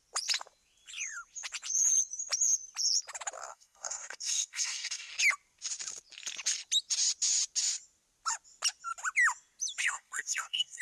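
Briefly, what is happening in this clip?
Lyrebird singing right at the microphone: a loud, varied run of quick whistled notes and sharp clicks in rapid phrases.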